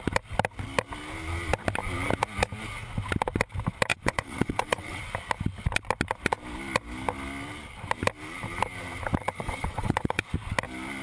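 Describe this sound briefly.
KTM dirt bike engine revving up and dropping off over and over as it is ridden hard along a woodland trail, with frequent knocks and rattles from the bike bouncing over rough ground.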